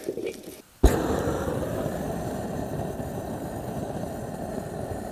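Handheld butane gas torch burning with a steady rushing noise as its flame is played on firewood in a fire bowl to light it; the sound starts abruptly about half a second in.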